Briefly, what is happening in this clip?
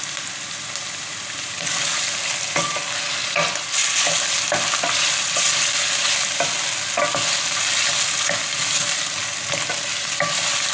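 Beef cubes and onions with tomato and pepper paste sizzling as they fry in a stainless steel pot.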